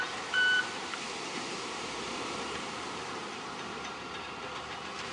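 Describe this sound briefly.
Steady outdoor noise of heavy earth-moving machinery at work.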